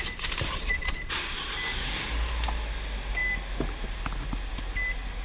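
Nissan Versa's dashboard warning chime giving short high beeps every second or two, heard inside the car with its door open. A low steady rumble sets in about one and a half seconds in.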